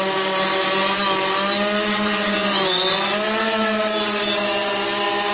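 VulcanUAV X8 octocopter in flight, carrying a 5 lb payload: eight brushless motors with 15-inch carbon-fibre props give a steady, loud multi-toned hum. The pitch dips about two and a half seconds in and climbs back as the throttle changes.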